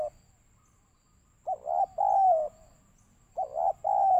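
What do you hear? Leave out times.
Spotted dove cooing.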